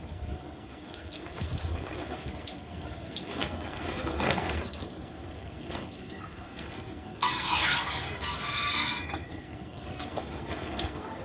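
Cooking oil poured from a steel tumbler onto a heated iron tawa and spread with a metal spatula, with a loud burst of sizzling about seven seconds in that lasts about two seconds.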